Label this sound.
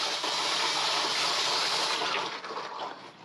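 water tap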